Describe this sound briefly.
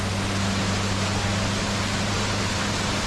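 Steady rushing noise of wind and water from a small boat under way.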